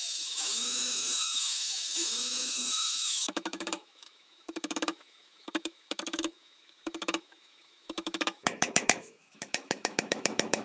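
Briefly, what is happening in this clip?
Bosch cordless drill boring into a round wooden board.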